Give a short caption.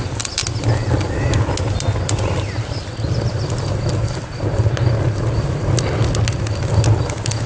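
Wood campfire crackling, with many irregular sharp pops and snaps over a low steady rumble of burning. Birds chirp faintly in the background.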